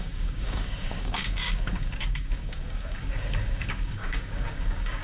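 A few light clicks and knocks, most of them between about one and two seconds in, over a steady low hum.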